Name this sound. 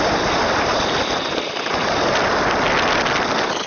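wind noise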